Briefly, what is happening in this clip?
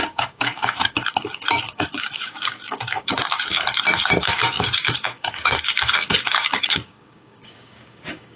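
Metal spoon stirring ketchup and sugar in a glass bowl.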